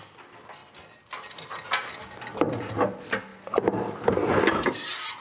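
Metal RV furnace being tipped over and shifted on a metal work cart: scraping, clunks and rattles, a few light clicks at first, then a busier run of handling noise from about a second in.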